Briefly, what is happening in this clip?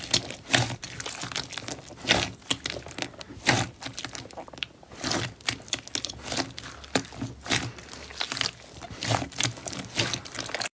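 Hands pressing and squishing slime, making rapid sticky clicks, pops and crackles.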